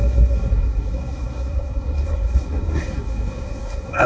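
Low, steady rumble of a moving passenger train heard from inside a sleeper carriage, with a few low thumps of the phone being handled and someone settling onto the berth in the first half second.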